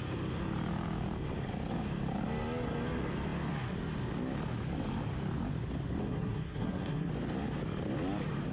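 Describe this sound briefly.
Motocross dirt bike engine racing on the track, revving up and down again and again.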